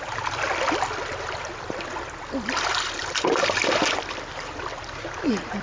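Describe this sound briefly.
Shallow stream running over rocks.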